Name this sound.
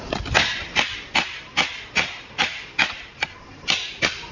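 hammer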